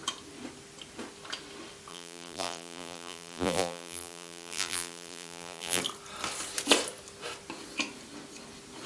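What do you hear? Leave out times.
A person chewing and biting gingerbread: soft irregular crunches and mouth clicks, with a few louder bites, over a faint steady hum.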